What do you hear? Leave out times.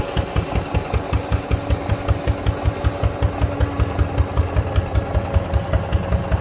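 Arrow C-96 single-cylinder gas engine running steadily as it drives a pumpjack.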